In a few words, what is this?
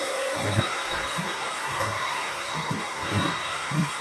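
vacuum cleaner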